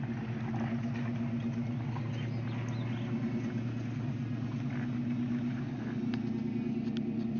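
Chevrolet K5 Blazer's engine running steadily at low speed while it tows a boat trailer, with a few light clicks near the end.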